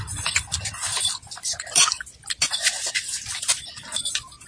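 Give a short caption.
A child chewing soft chicken rice porridge, with many sharp clicks and clinks of a metal spoon against the plate as he scoops.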